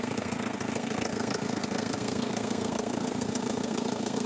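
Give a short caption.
A small dumper truck's Mini engine, a BMC A-series four-cylinder, idling steadily.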